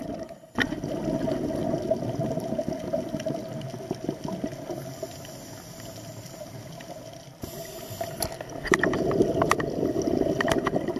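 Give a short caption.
Underwater sound of a scuba diver breathing through a regulator.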